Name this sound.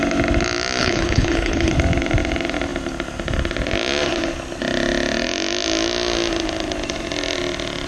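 dirt bike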